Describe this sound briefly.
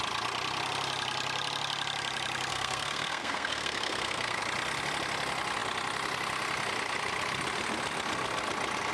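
Two Eicher tractors, a 242 and a 45 hp 485, running hard under load as they pull against each other on a tow rope. Their diesel engines make a loud, steady, unbroken noise.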